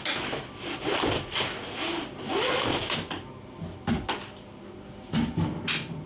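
Wooden rubbing and swishing for the first few seconds, then a few footsteps thudding on wooden floorboards.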